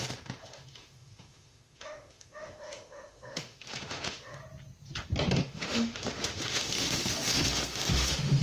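Plastic shrink wrap crinkling and rustling as it is pulled off a cardboard laptop box, starting a little past halfway and continuing to the end. Before it come a few faint, short whining sounds.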